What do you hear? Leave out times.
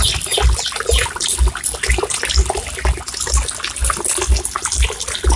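Water trickling and lapping, with a constant crackle of small clicks and splashes.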